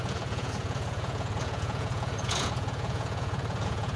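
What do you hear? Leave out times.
John Deere 5105 tractor's three-cylinder diesel engine running steadily while it pulls a tine cultivator and fertilizer drill, with occasional sharp clicks and rattles.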